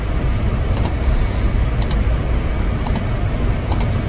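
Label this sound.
computer mouse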